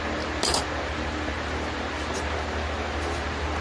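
A single sharp click about two thirds of a second in as the binder clip pinching the ink supply hoses is released, over a low steady hum.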